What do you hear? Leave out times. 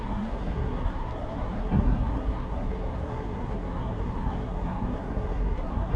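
Steady low rumble of a car driving on a highway, tyre and engine noise heard from inside the cabin.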